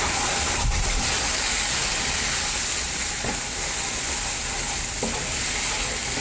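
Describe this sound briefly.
Ground tomato and cashew masala paste frying in hot oil and butter in a kadai.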